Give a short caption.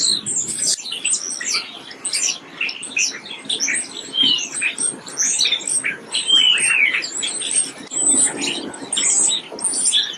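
Many small songbirds chirping at once.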